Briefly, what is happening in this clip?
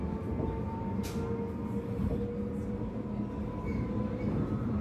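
Amsterdam metro train heard from inside the carriage while running: a steady low rumble with a faint, slowly shifting motor whine and a few scattered clicks.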